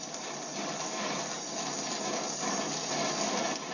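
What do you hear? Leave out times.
Small oxy-fuel gas welding torch flame hissing steadily against a steel pipe joint, with crackling as sparks spit from the weld pool while filler wire is melted in.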